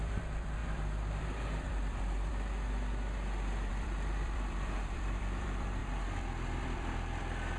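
Case IH Magnum 190 CVT tractor's diesel engine running steadily at idle as the tractor rolls slowly by; at this light load the continuously variable transmission keeps the engine idling instead of revving. The low engine note shifts slightly about six seconds in.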